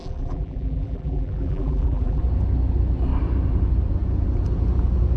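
Steady low machine rumble with a constant hum, like an engine running. A brief hiss right at the start.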